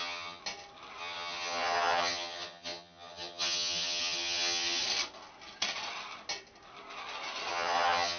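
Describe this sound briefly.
Clockwork tinplate mountain railway toy running: the wind-up tram's mechanism and tin wheels make a loud grinding whirr along the tin track.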